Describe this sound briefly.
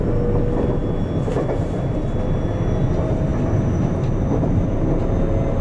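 521-series electric multiple unit running along the line, heard from inside the driver's cab: a steady rumble of wheels on rail.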